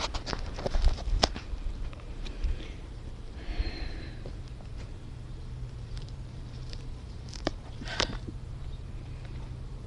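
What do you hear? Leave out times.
Scattered clicks and knocks from handling a wooden beehive.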